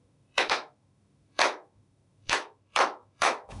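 Hand claps beating out a body-percussion rhythm: six sharp claps, a quick pair about half a second in, a single clap, then three evenly spaced claps near the end.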